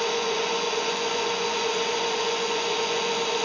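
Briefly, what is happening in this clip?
DC TIG welding arc from a Longevity Innovator 255i running a bead on stainless steel: a steady hiss with a constant mid-pitched tone.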